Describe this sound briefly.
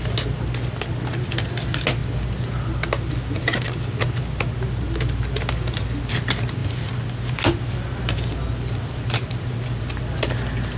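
Irregular sharp clicks and taps from handling trading cards and their packaging, a dozen or so louder ones scattered through, over a faint steady low hum.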